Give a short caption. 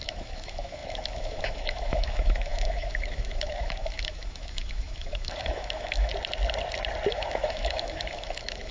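Underwater sound heard through a submerged camera: muffled water movement with a steady crackle of many tiny clicks.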